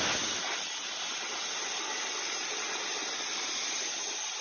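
Compressed air from an air compressor's nozzle hissing steadily and loudly into a hole in the tin foil covering a cup.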